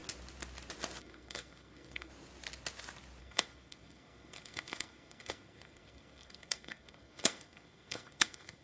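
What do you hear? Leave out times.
Hand-turned plastic mf8 Starminx I twisty puzzle being scrambled: an irregular run of clicks and scrapes as the plastic pieces are forced past one another, a few much louder than the rest. The puzzle turns stiffly and roughly rather than smoothly.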